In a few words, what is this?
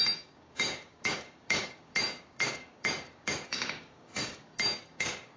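hammer on anvil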